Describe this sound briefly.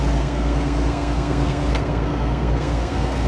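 Inside a semi truck's cab on the highway in heavy rain: the diesel engine runs at a steady cruise drone, with a constant hiss of tyres on the wet road and rain.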